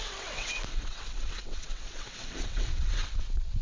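Gusty wind rumbling on the microphone, with a few light knocks and rustles as someone steps across the tent floor and out through the door.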